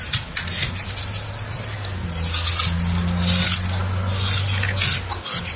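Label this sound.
whittling knife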